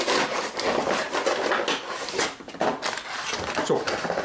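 A small cardboard toy box being turned over and handled: irregular rustling and scraping with scattered light clicks.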